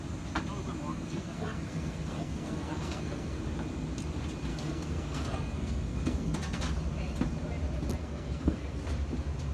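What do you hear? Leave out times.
Steady low rumble of a Boeing 747-8 airliner cabin at the gate, with faint passenger voices in the background and scattered clicks and knocks.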